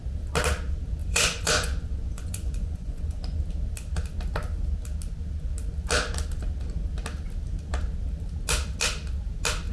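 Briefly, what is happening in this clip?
Fire in a home fireplace crackling: irregular sharp pops and snaps, a few much louder than the rest, over a low steady rumble.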